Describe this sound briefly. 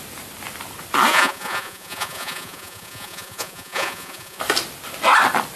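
Zipper on a leather rifle bolt sheath pulled along in several short scraping strokes.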